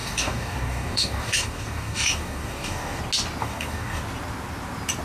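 Small sharp carving knife scraping and prising bark off the dry, brittle deadwood of a bird's nest spruce (Picea abies 'Nidiformis') bonsai. It makes short, crisp scrapes and clicks at uneven intervals over a steady low hum.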